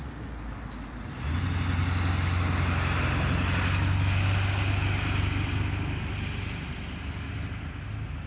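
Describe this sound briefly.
Road traffic: engine hum from passing vehicles.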